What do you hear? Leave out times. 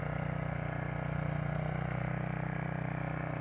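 1970s Row Buster walk-behind tiller's small gas engine running steadily under load as the tiller works through garden soil to form a row.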